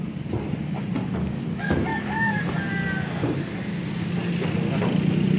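A rooster crowing once: a single drawn-out call that starts a little past one and a half seconds in and lasts about a second, over a steady low hum.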